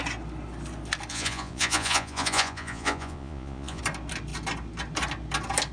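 Irregular sharp clicks and light rattles of a power-switch cable and its plastic connector being pulled up through the wiring inside a desktop computer case, over a steady low hum.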